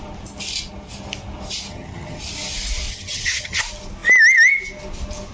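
A short wavering whistle about three and a half seconds in, lasting about half a second and ending on a brief steady note, among faint scratchy rustles.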